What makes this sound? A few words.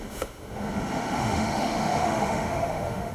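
breathing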